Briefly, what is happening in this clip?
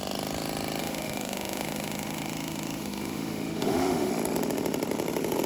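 Small two-stroke gasoline model-aircraft engine (Evolution gas engine on an RC Cessna 337) running steadily.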